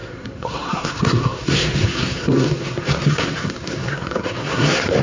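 Cardboard shipping box being handled and opened: rustling and scraping of cardboard with a few sharp taps and clicks as the flaps are pulled open.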